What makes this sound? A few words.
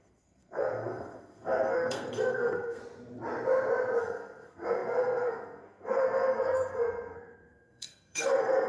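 dog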